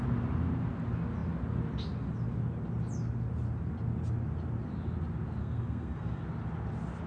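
Steady low outdoor rumble, with a few faint high bird chirps about two and three seconds in.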